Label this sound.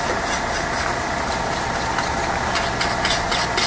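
hand handling parts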